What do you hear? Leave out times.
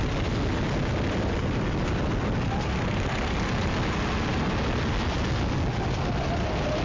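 Racing kart engine running hard, its pitch rising and falling, under heavy wind noise on the microphone.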